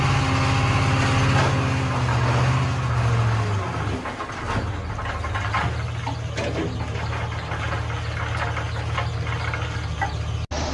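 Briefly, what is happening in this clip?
Heavy truck engine running steadily, its note changing at a few points.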